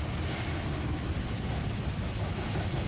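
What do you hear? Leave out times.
A long freight train of open-top hopper cars rolling past: a steady rumble of steel wheels on rail, with a running clickety-clack over the rail joints and some high wheel squeal.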